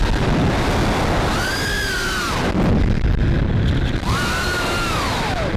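FPV racing quad's propellers on T-Motor F40 brushless motors whining over a steady rush of wind and prop noise. The whine swoops up and back down in pitch twice as the pilot punches and eases the throttle.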